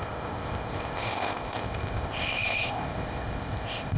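A short, high, steady animal call lasting about half a second near the middle, with a brief rustle a moment before it, over a low steady background.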